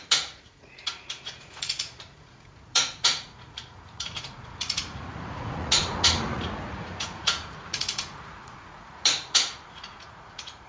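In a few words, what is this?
torque wrench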